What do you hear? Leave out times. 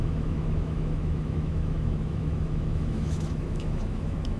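Volvo B12R bus's rear-mounted 12-litre straight-six diesel idling with a steady low drone, heard from inside the passenger cabin.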